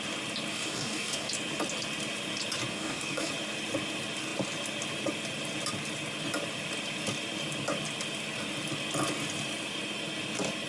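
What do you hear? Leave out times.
Breaded chicken croquettes deep-frying in a pan of hot oil: a steady sizzle with scattered crackles and pops, a short fry only to brown the crust.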